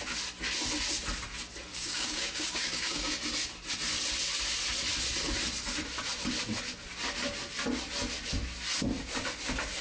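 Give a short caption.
Skoy Scrub cloth rubbed back and forth over the basin of a white kitchen sink: a continuous scratchy scrubbing in uneven strokes.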